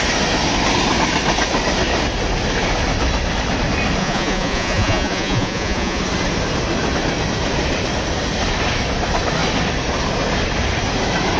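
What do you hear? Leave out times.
Freight cars of a fast-moving mixed manifest train (boxcars, tank cars and covered hoppers) rolling past close by: a loud, steady rumble of steel wheels on rail with clicking as the wheels cross rail joints.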